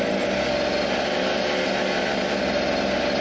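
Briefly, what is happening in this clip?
Water-cooled Zenoah G300PUM two-stroke engine on a GoPed Sport running steadily at high revs with no load while its WT-668 carburetor is tuned.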